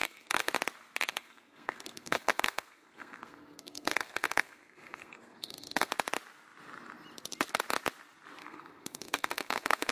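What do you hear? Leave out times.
Crackling aerial fireworks bursting.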